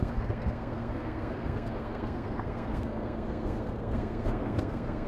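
Newport Vessels 55 lb-thrust electric trolling motor running steadily under way on a kayak: a faint, even hum over the wash of water along the hull.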